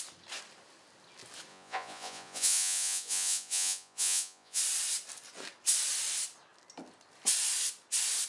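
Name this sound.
spray gun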